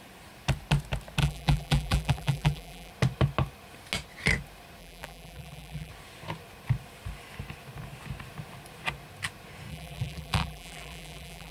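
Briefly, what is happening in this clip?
Rubber stamp and Stamparatus stamp positioner handled on the work surface.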